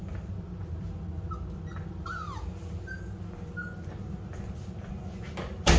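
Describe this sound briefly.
Rottweiler puppies giving a few faint, short high squeaks and whimpers over a steady low hum of room fans and air conditioning.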